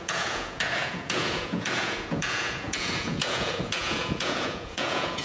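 Hammer blows on the rusted steel bumper mounting of a 1950 Ford, about two a second, each a sharp metallic hit with a short ring, knocking the rusted-on bumper loose for removal.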